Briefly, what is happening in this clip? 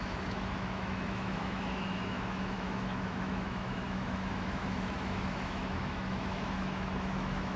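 Embraer Legacy 600 business jet's two Rolls-Royce AE 3007 turbofan engines running at taxi power as the aircraft taxis after landing: a steady, even noise with a constant low hum.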